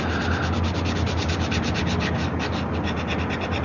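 Skin-coloured pencil rubbing lightly on paper in rapid back-and-forth shading strokes, about ten a second, faint.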